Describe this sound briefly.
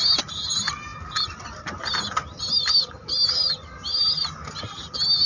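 Racing pigeon squabs begging.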